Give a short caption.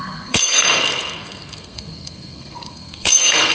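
A Volquartsen .22 pistol fired about a dozen times.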